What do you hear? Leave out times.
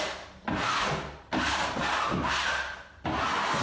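Freshly hung wallpaper being smoothed onto the wall with a wallpaper smoother.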